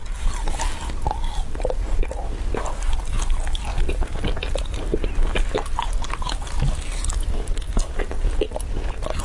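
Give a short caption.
Frozen matcha ice being bitten and chewed: a steady stream of sharp crunches and cracks as chunks are bitten off and ground between the teeth, over a steady low hum.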